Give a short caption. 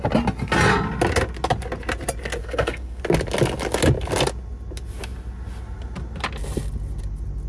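Plastic clicks and clacks with light metal clinks as a Wallfire electric lunch-box cooker is opened: the latched plastic lid is unclipped and set down and the stainless steel inner tin is lifted and put back.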